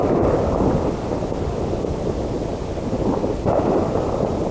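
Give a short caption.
Distant fireworks going off: a continuous muffled rumble of bangs and crackles.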